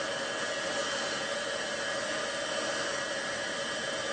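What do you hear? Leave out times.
Handheld embossing heat tool running steadily, a blowing hiss with a steady hum, as it heats embossing powder on stamped cardstock to melt it.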